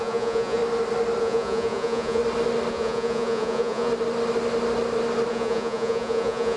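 Steady hum of a sportfishing boat's engines over a constant rush of wind and water.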